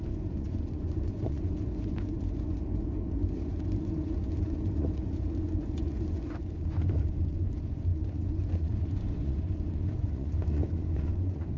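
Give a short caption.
Steady low rumble of a car driving on a rain-soaked road, heard from inside the cabin: engine and tyre noise, with a few faint scattered ticks.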